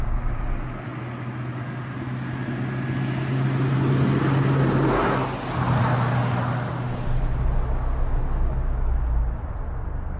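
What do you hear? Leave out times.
Car engine accelerating as the car drives across grass.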